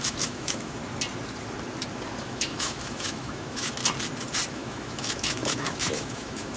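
Fiddlehead fern greens being sliced by hand against a sickle blade: a quick, irregular run of crisp snipping cuts.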